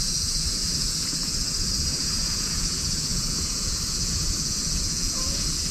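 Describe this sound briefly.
Steady, high-pitched chirring of insects.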